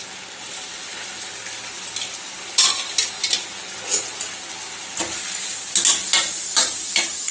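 Cooked pumpkin with jaggery simmering in a steel kadai on a gas stove, a steady hiss. From about two and a half seconds in come sharp clicks and clinks of utensils against the pan and bowl, more frequent near the end as the grated coconut is added.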